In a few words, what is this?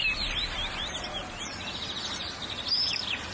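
birds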